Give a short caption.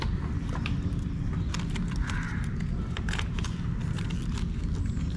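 Irregular sharp clicks and taps of live mud crabs' shells and legs as the crabs are handled and tied up, over a steady low rumble.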